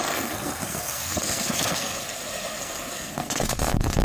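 Small 'rose' spark-spraying firework hissing steadily as it throws out sparks, then breaking into a rapid, loud run of crackling pops near the end.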